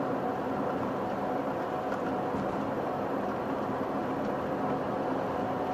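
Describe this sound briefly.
A car driving at steady speed, heard from inside the cabin: engine hum with a few steady tones over an even rush of tyre and road noise.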